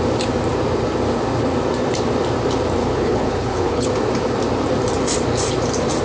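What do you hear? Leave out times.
Small clicks and crackles of eating by hand from plastic containers: fingers picking at food and chewing.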